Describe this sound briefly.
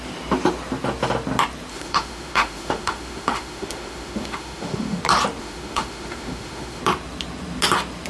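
Metal spoon stirring oat porridge in a ceramic bowl, clinking against the bowl in irregular sharp clicks, a few of them louder knocks.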